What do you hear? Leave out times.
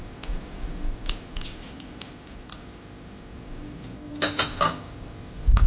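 Metal spoon scraping and clicking against a small ceramic ramekin and a ceramic bowl as thick mustard is spooned out and stirred; light, scattered clicks.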